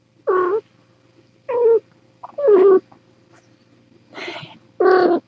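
A kitten mewing: a string of about six short, high mews, each rising and falling in pitch, coming closer together near the end.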